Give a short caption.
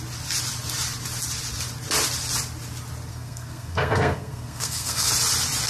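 Hands working open a small plastic USB humidifier.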